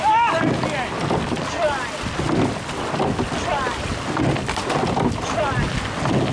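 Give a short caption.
Raised voices calling out, over wind buffeting the microphone.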